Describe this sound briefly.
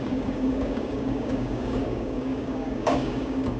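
Gateway Arch tram capsule running through its shaft: a steady mechanical rumble with a constant hum.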